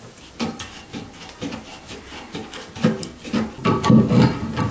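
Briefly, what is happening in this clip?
Chrome-plated sink drain pipe and bottle trap fittings being handled and fitted: irregular metallic clicks, clinks and knocks as a ring goes onto the tailpipe and the pipe is pushed into the basin outlet.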